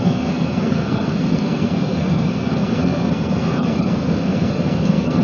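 Steady engine and airflow noise inside the cabin of a Bombardier CRJ200 on short final approach, its two rear-mounted turbofans running as the jet crosses the runway threshold.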